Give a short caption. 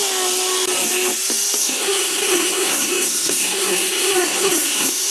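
An angle grinder with a sanding disc sands a wooden board, its motor pitch wavering with the pressure.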